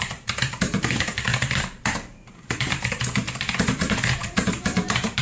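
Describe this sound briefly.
Fast, continuous typing on a Mech Haus KL mechanical keyboard with Gateron Blue clicky switches: a dense stream of sharp key clicks, broken by a few brief pauses.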